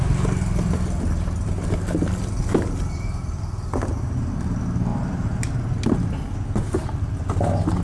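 Knocks, clicks and cardboard rustling as an amplifier board with a heavy toroidal transformer is handled and lifted out of its cardboard box. Two sharp knocks stand out, about two and a half seconds in and about six seconds in. A steady low rumble runs underneath.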